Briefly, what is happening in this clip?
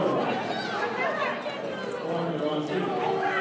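Many overlapping voices chattering and calling out, with no single speaker standing out.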